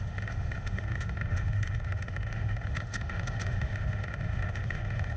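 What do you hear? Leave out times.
Riding noise on a bicycle-mounted action camera: heavy wind rumble on the microphone over steady road noise, with many small clicks and rattles throughout.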